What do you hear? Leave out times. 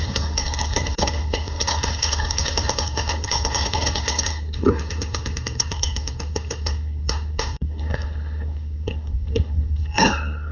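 Whisk wires clicking rapidly against a stainless steel saucepan as thickened egg-yolk custard cream is stirred.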